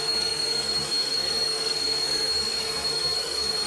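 Cessna 172 Skyhawk's piston engine and propeller at full power in the takeoff climb, a steady cabin drone with a thin constant high whine over it.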